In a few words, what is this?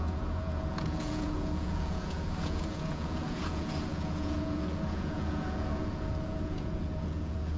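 chairlift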